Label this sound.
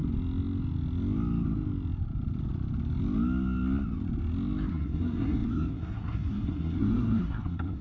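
motorcycle engine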